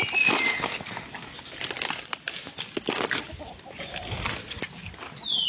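Footsteps crunching over dry leaves and fallen palm fronds, with a bird giving short falling whistles at the start and again near the end.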